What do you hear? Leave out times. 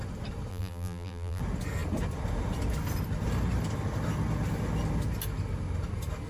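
Heavy diesel semi-truck engine rumbling steadily on the move.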